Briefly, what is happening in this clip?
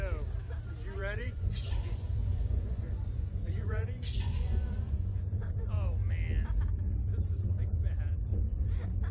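Two slingshot ride riders screaming and laughing in bursts through the launch, over a steady loud low rumble.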